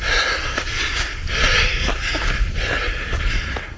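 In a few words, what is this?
footsteps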